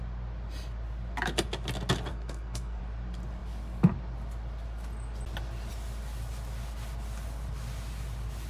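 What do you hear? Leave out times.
Light handling sounds with a glass bottle: a quick cluster of clicks.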